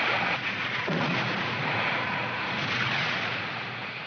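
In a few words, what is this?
explosion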